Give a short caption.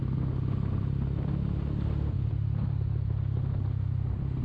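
Mahindra Mojo's single-cylinder engine running steadily while riding in traffic, its pitch shifting with the throttle, over wind and road noise.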